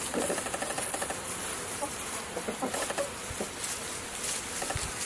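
Chickens clucking softly now and then: a few short clucks from a rooster and hens.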